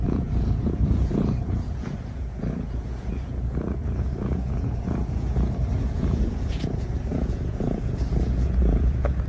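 Black-and-white domestic cat purring close to the microphone, a steady low rumble.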